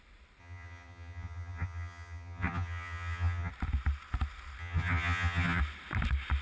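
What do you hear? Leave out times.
Skis running down groomed corduroy snow, the edges hissing and scraping in uneven swells, with wind buffeting the microphone.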